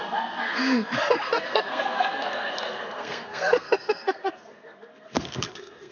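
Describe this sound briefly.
Audience and cast laughing and giggling.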